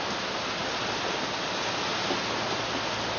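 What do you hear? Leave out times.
Steady rain falling, an even hiss speckled with many small drop hits.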